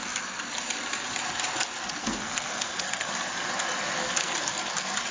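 Heljan OO-gauge model Class 14 diesel locomotive running along the track with a short freight train: a steady mechanical running sound with many small, irregular clicks of wheels on the rails.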